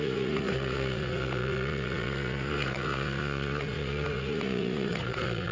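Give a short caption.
Small dirt bike's engine running under load.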